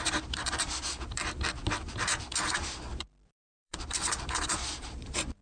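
Fountain pen nib scratching across paper in quick, irregular strokes while writing a cursive signature. The writing breaks off into dead silence about three seconds in, then resumes for a second and a half.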